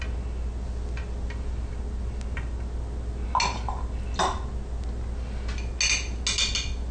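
Glass hydrometer test jar being handled: a few faint clicks, then short, brighter clinks and rattles about three and a half to six and a half seconds in, as a pyment sample is squirted in from a baster and the jar is set down on the counter.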